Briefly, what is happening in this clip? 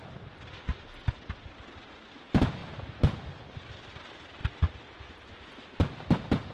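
Aerial firework shells bursting in quick, irregular succession.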